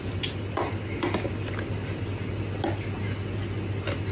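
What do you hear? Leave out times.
Metal spoon clicking and scraping against a plastic food container as food is scooped out.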